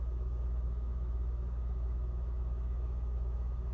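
A steady low hum of room background noise, unchanging throughout with no distinct events.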